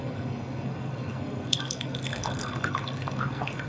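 Water poured from a wooden box ladle into a small ceramic tea cup: a light knock about two seconds in, then a short, bubbly trickling splash.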